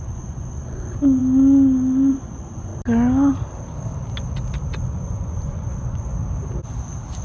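Crickets chirring in one steady, high, unbroken tone. Two short low voice-like calls sound over it, about a second in and again about three seconds in; the second one bends up and down in pitch.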